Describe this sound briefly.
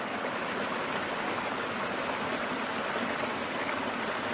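Shallow rocky stream rushing and splashing steadily over stones.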